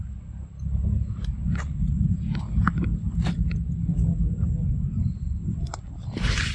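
Baby macaque chewing and biting into a ripe mango: scattered short eating clicks over a steady low rumble, with a brief rustling burst near the end.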